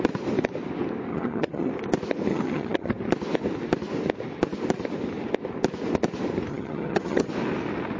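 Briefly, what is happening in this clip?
Hallmark Fireworks 'Love It Loud' barrage firework firing continuously.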